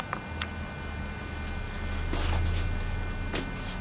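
Low, steady electrical hum that comes in about half a second in and swells a little in the middle, with a few faint clicks near the start.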